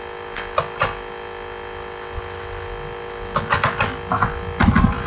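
Computer mouse and keyboard clicks: three separate clicks within the first second, then a quick run of keystrokes near the end as a number is typed in, over a faint steady hum.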